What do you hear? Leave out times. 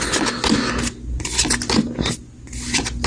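Pokémon trading cards slid and flicked against each other by hand as a stack is flipped through card by card: a handful of short, sharp card snaps with a faint rustle between.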